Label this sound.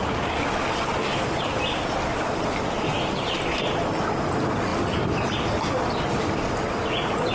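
waves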